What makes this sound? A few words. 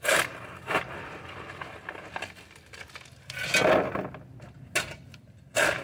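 shovel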